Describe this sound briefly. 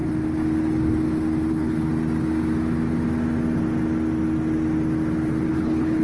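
Steady machine drone.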